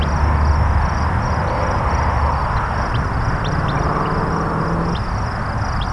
Red Rock Canyon Trail, Colorado Springs, CO, USA - RedRocksOpenSpaceNearMainEntrance13May2018
Soundscape includes cars, insects, birds chirping, and people walking/ talking.